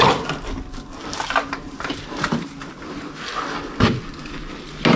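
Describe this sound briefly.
Irregular knocks, clicks and crunches of footsteps and handling among burnt debris in a fire-damaged room.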